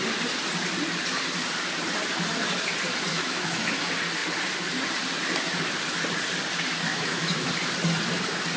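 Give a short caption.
Steady, even rushing noise like running water, with faint voices murmuring underneath.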